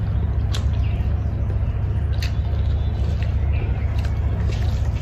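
A hand squishing and mixing rice with curry on a steel plate, with a few sharp clicks against the metal, over a steady low hum.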